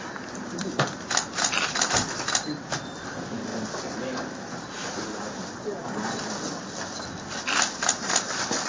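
Low murmur of voices in a room, broken by two bursts of rapid camera shutter clicks, one starting about half a second in and another near the end.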